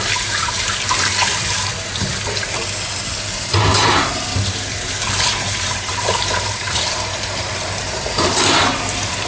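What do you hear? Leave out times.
Kitchen tap running steadily into a sink during hand washing-up of dishes.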